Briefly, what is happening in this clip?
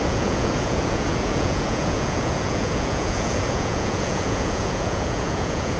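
Rough ocean surf washing steadily against a rocky shore and concrete pier, an even rushing noise.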